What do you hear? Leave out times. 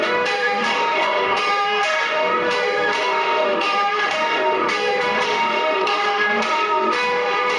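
Full peal of three swinging church bells tuned to D-sharp, G-sharp and B, heard close up inside the belfry.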